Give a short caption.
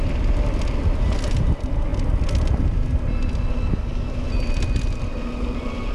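Mountain bike rolling fast over a dirt trail: a steady rumble of wind buffeting the microphone and tyres on hard-packed dirt, with scattered rattles from the bike.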